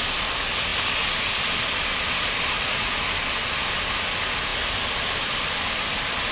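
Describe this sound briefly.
Water jetting from an opened dam sluice valve and crashing into the river below: a steady, unbroken rush.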